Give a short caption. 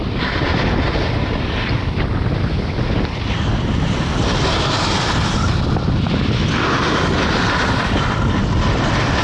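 Wind rushing over an action camera's microphone while snowboarding downhill, a heavy steady rumble.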